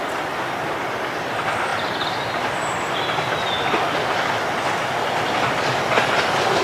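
Miniature 2-6-2T steam tank locomotive approaching along the track, its running sound growing steadily louder as it nears.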